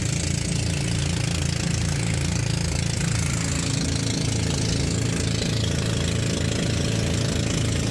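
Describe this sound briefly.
Outrigger boat's engine running steadily under way.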